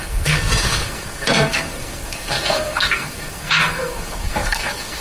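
Water splashing and sloshing in a steel plate as it is rinsed with water from a metal water vessel, in several short separate splashes.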